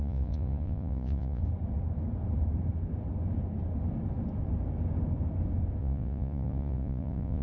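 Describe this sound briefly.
Steady low road and engine rumble heard inside a moving car's cabin.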